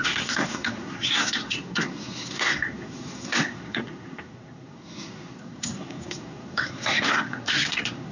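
Small plastic toy figures and their window-frame stands clicking and tapping as they are handled and snapped together, in scattered short clicks.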